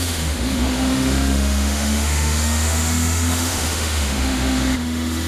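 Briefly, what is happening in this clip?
Turbocharged Nissan SR20DET four-cylinder engine running under load on a chassis dyno. After a brief break in the sound, the engine revs climb in two rising sweeps during a dyno pull.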